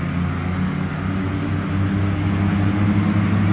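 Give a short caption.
Twin propeller engines of a small amphibious aircraft droning steadily, growing louder as the aircraft comes in low for a touchdown.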